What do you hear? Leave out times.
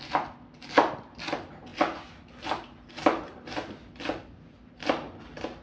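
Kitchen knife chopping a cabbage on a wooden cutting board.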